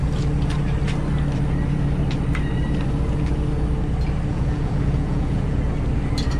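Fishing boat engine running steadily with a low hum, and a few sharp knocks and clanks on deck.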